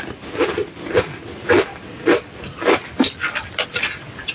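Someone chewing crunchy nacho chips: faint, even crunches at about two chews a second, with a few sharper ticks in the second half.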